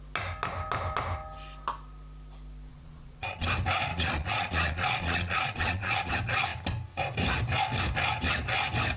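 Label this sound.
metal file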